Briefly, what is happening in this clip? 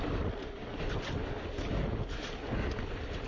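Wind buffeting the microphone over the rumble and rattle of a mountain bike riding a wet trail, with scattered sharp clicks and knocks.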